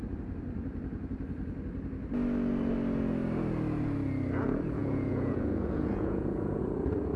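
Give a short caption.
Kawasaki Ninja 400's parallel-twin engine under way.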